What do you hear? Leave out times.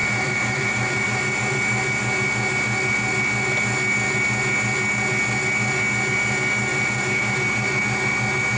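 Electric stand mixer running steadily on its highest speed, a steady high whine over the motor hum, its whisk beating eggs and sugar into a thick foam in a stainless steel bowl.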